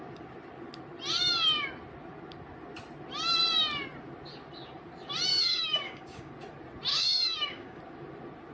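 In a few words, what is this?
cat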